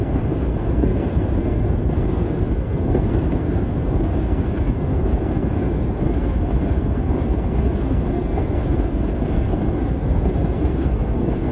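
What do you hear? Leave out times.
Freight train of loaded tank cars rolling across a railway bridge: a steady loud rumble and clatter of wheels over the rail joints.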